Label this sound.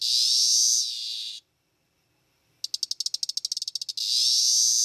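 cicada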